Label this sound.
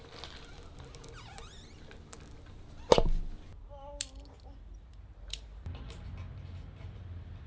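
power drill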